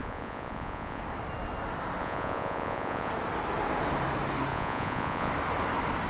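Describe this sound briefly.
Busy city road traffic.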